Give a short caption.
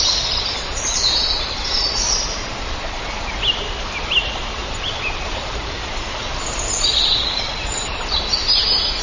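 Small captive finches chirping in two short bouts of quick, high twittering phrases, over a steady background hiss.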